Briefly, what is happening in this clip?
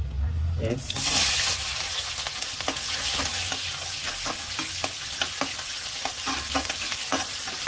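Sliced onions and cumin seeds frying in hot oil in a metal kadai, sizzling, while a long metal spatula stirs them and scrapes and clicks against the pan.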